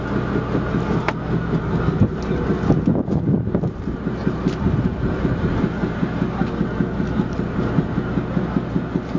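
A fishing boat's engine running steadily as a low hum, with a few sharp clicks and knocks on top.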